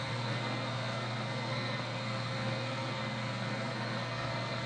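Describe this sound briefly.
Bridgeport vertical mill's 1 HP three-phase motor and spindle running steadily with no cut: a constant hum with a high whine.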